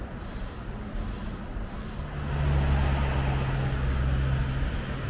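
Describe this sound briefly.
City street traffic: cars driving past on the road.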